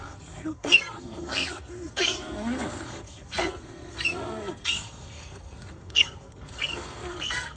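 A child beatboxing: mouth-made percussive bursts on a steady beat of about three every two seconds, mixed with sliding vocal sounds that rise and fall in pitch.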